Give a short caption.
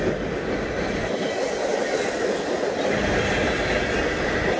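Cars of a Canadian National freight train rolling past close by: a steady loud rumble and rattle of steel wheels on the rails.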